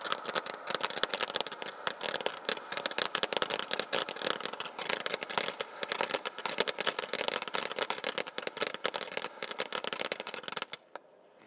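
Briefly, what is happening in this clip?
Solar Flair consumer fireworks fountain spraying sparks.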